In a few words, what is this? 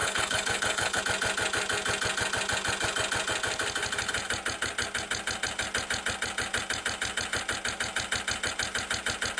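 diesel engine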